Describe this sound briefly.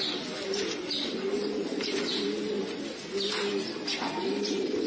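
Several domestic pigeons cooing together in a loft: overlapping low, throaty coos, some gliding downward, with frequent short sharp clicks mixed in.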